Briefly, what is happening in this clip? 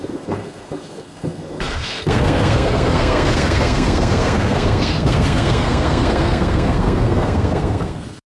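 Thunder-like rumbling with a few sharp cracks.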